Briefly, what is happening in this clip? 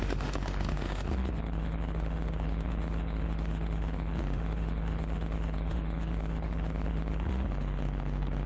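RE Audio XXX 15-inch subwoofer in a ported box tuned to 32 Hz, playing loud, sustained deep bass notes with a stack of overtones.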